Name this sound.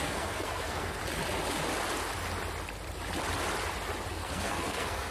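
sea waves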